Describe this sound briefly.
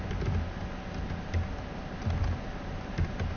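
Typing on a computer keyboard.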